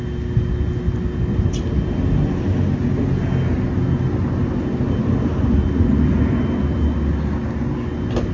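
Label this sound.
machinery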